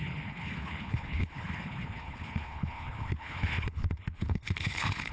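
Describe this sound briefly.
Snowboard sliding and scraping over snow, a steady hissing rush that builds, with wind buffeting the helmet camera's microphone.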